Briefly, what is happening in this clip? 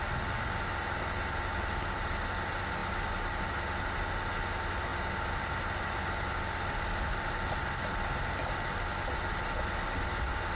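Steady room tone: an even hum and hiss with a faint constant whine, and no distinct events.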